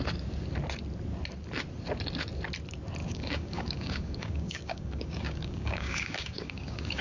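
Close-miked chewing of curry pad thai noodles, with many short wet mouth clicks and smacks over a steady low hum.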